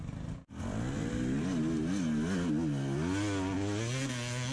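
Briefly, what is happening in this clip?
Enduro dirt bike engine revving hard and easing off again and again as it climbs under load, its pitch rising and falling with the throttle.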